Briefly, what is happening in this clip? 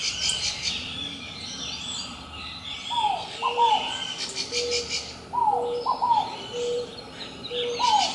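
Ruddy ground dove and scaled dove calling together. One dove repeats a steady run of short low coos, in stretches.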